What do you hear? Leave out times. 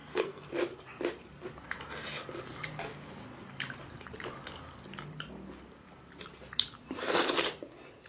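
Close-miked eating sounds of people eating dhido and chicken curry by hand: wet chewing and sticky mouth clicks.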